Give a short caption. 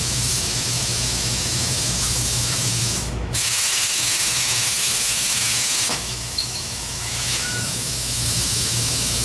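CNC plasma cutter piercing and cutting round holes in thin aluminium sheet.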